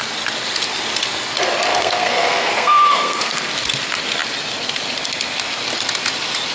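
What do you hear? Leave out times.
HO-scale model train running along its track, heard from a camera riding on it: a steady hiss with scattered clicks.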